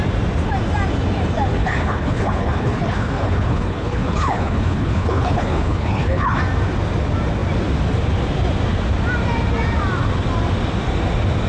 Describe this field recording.
A group of school children in the park, traffic sound, Zoom H4n + Rode NT4